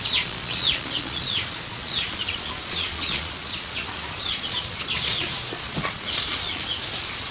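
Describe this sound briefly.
Chickens calling faintly: a steady run of short, high peeps that fall in pitch, like the peeping of young chicks, with a couple of soft knocks.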